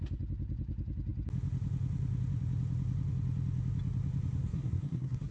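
Off-road vehicle engine running with an even low pulse. About a second in, the sound switches abruptly to another recording in which an engine runs louder and steadier.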